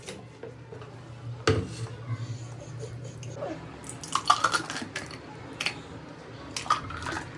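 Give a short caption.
Panasonic mixer grinder running on high, blending curd, sugar and ice cubes into lassi.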